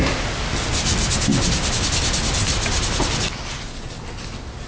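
Steady scrubbing and rubbing on the oil-soaked bolt of a Freedom Ordnance FX9 9mm carbine as it is cleaned, with a knock right at the start.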